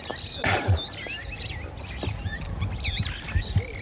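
Many birds chirping and calling at once, a chorus of short overlapping whistled notes. A single brief sharp noise, the loudest thing heard, comes about half a second in.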